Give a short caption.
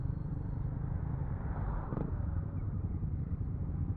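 Motorcycle engines running at low speed as the group rolls along slowly and pulls up, a steady low rumble.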